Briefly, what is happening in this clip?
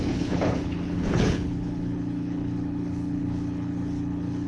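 A stopped Kintetsu 1200-series electric train's onboard equipment humming steadily, with two steady tones.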